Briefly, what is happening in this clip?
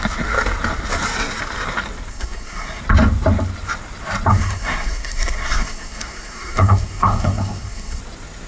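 Scattered knocks, clunks and scraping from people moving about and handling things in an empty building.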